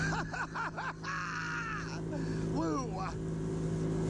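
Outboard motor of a small aluminium jon boat running steadily at cruising speed, its hum starting abruptly. A man whoops a few times over it.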